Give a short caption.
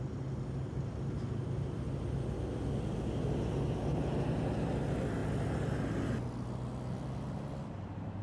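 Vienna-built E1 articulated trams running in street traffic.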